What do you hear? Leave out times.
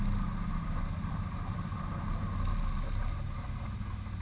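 Formula 242 sport boat under way: steady engine drone with rushing wind and water.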